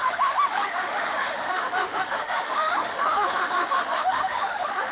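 Hearty laughter, a dense, unbroken stretch of overlapping chuckles and snickers.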